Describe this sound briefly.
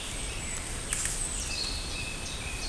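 Dawn chorus of small songbirds, many short high chirps and trills, over a steady hiss and a faint steady high whine from the trail camera's recording.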